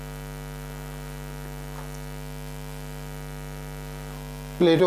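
Steady electrical mains hum: a constant low buzz made of evenly spaced tones that does not change. A man's voice starts near the end.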